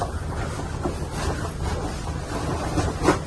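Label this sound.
bedding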